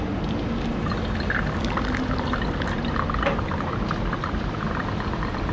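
Hot water poured from a paper cup onto ground coffee in a paper pour-over filter: a small first pour that wets the grounds for the bloom.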